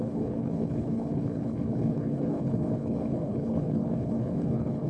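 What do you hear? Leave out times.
Steady drone of an airliner cabin in flight.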